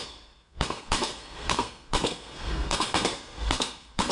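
Rapid string of revolver shots fired at plate targets, about a dozen sharp reports in a little over five seconds, irregularly spaced with short gaps between them.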